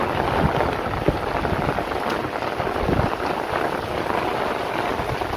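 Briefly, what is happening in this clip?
Heavy rain falling steadily on a paved lane and walls, with rainwater pouring from roof drain spouts and splashing on the wet ground.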